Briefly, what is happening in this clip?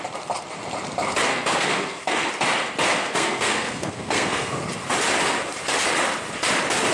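Hailstorm: hailstones pelting the ground and nearby surfaces in a dense, irregular clatter of hard hits over a steady rushing noise.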